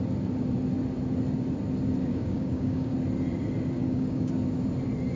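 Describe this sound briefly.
Airliner cabin noise on the landing approach: the steady rush of jet engines and airflow over the fuselage, with a constant low hum underneath.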